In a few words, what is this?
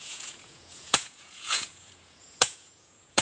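machete chopping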